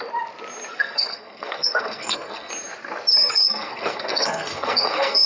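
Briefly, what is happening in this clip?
Child's pedal toy tractor towing a small trolley, its hard wheels rolling and rattling over rough paving, with scattered short high-pitched squeaks throughout.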